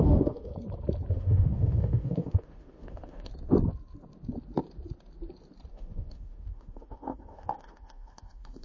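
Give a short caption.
Underwater sound picked up by the diver's camera while a gloved hand works through kelp and rock: irregular muffled gurgling rumbles of moving water with scattered knocks.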